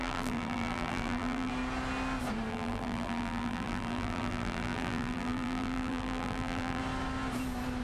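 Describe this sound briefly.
Race car engine running hard at high revs, heard from inside the cockpit.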